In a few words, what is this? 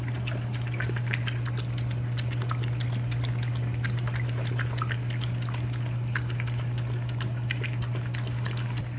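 dog drinking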